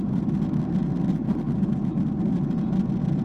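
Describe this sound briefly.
Jet airliner cabin noise in flight: the engines and the air rushing past the fuselage make a steady, deep rumble, with a faint steady hum above it.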